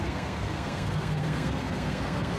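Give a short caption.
Diesel engine of an FDNY fire engine running as the rig moves slowly.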